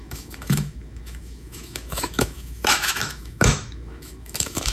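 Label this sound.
card pack wrapper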